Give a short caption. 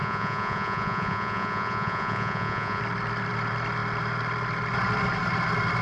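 Motorcycle engine running steadily at a low, even pace, heard from a camera mounted on the bike, with three brief louder moments.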